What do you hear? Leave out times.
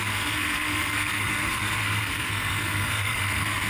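ATV engine running under way, with wind buffeting the microphone.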